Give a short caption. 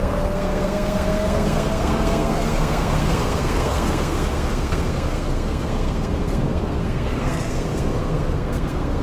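A 2007 VW GTI's turbocharged 2.0-litre four-cylinder engine heard from inside the cabin while being driven hard. The engine note climbs under acceleration and drops back several times with shifts and lifts, over steady tyre and wind noise.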